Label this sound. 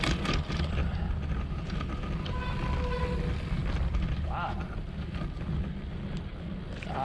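wind noise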